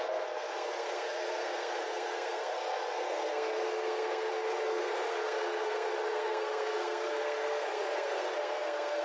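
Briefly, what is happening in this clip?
Skid-steer loader's engine running steadily while its forks lift and hold a post, with a tone that comes and goes several times.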